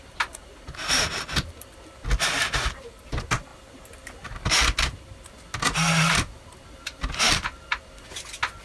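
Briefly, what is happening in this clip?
Bosch cordless drill-driver running in several short bursts, driving screws that fasten an LED circuit board into a metal ceiling light housing, with clicks and knocks from the board and housing being handled in between.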